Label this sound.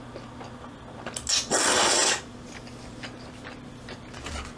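noodle slurping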